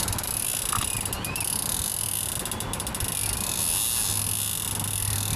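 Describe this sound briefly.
Fishing reel ratcheting in bursts of rapid clicks: several short bursts.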